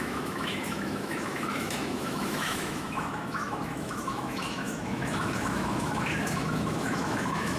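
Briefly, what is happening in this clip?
Fountain water running and splashing, with many small drips and plinks over a steady rush.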